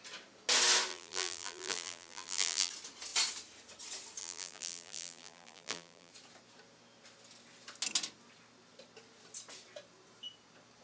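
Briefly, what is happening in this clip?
A metal surgical instrument clinking and scraping against a glass jar and its metal lid while stainless steel suture wire is handled and drawn out.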